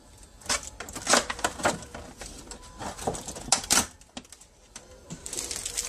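Sharp clicks and taps of small parts and tools being handled on a workbench, several in quick succession, then a small plastic parts bag crinkling near the end.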